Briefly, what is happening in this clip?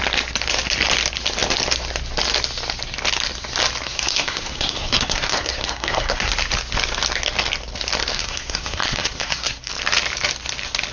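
Paper bags being crinkled and crumpled in a dense, continuous crackle.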